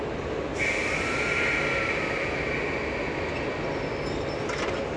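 About a second in, compressed air starts hissing from the standing 381 series electric train's underfloor equipment and goes on for about four seconds, typical of the air brakes being released before starting. It ends with a few sharp clicks, over a steady hum from the train's equipment.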